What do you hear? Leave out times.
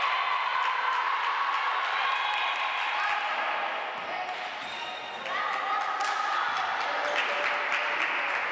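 Volleyball being played in a large gym: voices of players and spectators calling and shouting, cut by a handful of sharp slaps of the ball being hit and bouncing.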